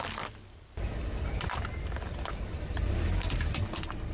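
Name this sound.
car tyre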